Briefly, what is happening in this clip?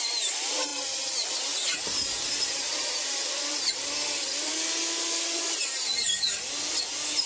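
Electric angle grinder with an abrasive attachment running continuously against the rusty steel frame of an old trolley, stripping off rust and grime. It makes a loud, steady, hissing rasp, and the motor's pitch wavers as the tool is pressed into the metal and eased off.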